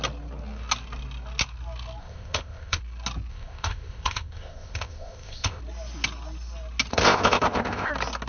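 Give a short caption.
Beyblade spinning tops launched with ripcord launchers into a plastic stadium dish.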